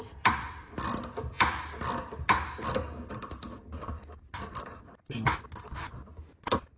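Ratcheting wrench clicking in short runs as it turns the forcing screw of a jaw puller pulling on a Porsche Cayman S front wheel hub and bearing.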